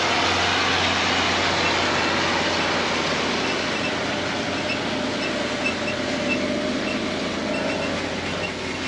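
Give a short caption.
Steady engine drone from a side-by-side utility vehicle driving close behind a John Deere 4440 tractor pulling a John Deere 568 round baler, the machines' sound blended together.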